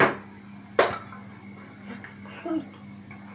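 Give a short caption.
Popcorn kernels starting to pop in hot oil under a glass pot lid.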